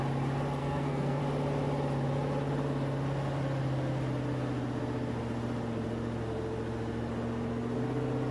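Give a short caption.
Nissan V8 engine of an overloaded 6x6 logging truck running steadily under load.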